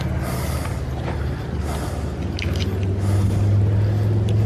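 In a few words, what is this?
boat motor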